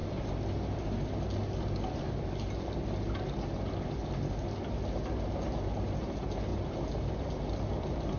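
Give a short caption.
Washing machine droning with a low steady hum, layered with the hiss of a running shower and rain pattering outside, in an even, unchanging mix.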